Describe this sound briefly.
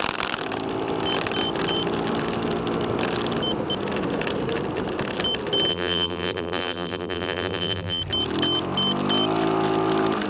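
Car engine and road noise while driving.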